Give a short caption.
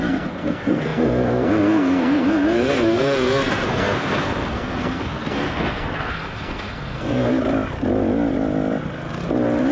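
A racing vehicle's engine revving up and easing off again and again, its pitch wavering quickly, over a steady low rumble.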